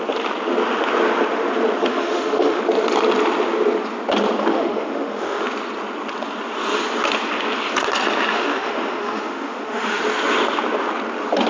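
Ice hockey skates scraping and carving on the ice, with several sharp clacks of sticks and puck. The loudest clacks come about three and a half and seven and a half seconds in.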